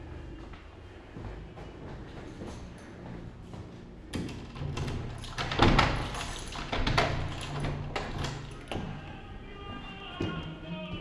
Ascolto il tuo cuore, città, Chapter LXXVIII - “Walk to outdoor market on Saturday one year later in the time of covid19” Soundwalk
“Walk to outdoor market on Saturday one year later in the time of covid19” Soundwalk
Chapter CLXXII of Ascolto il tuo cuore, città. I listen to your heart, city.
Saturday, May 15th, 2021. Walk in the open-door square market at Piazza Madama Cristina, district of San Salvario, Turin, one year and two months days after emergency disposition due to the epidemic of COVID19.
Start at 11:57 a.m., end at h. 00:15 p.m. duration of recording 18’16”
As binaural recording is suggested headphones listening.
The entire path is associated with a synchronized GPS track recorded in the (kml, gpx, kmz) files downloadable here:
go to similar soundwalk, one year before: 78-Walk to outdoor market on Saturday
Provincia di Torino, Piemonte, Italia, 15 May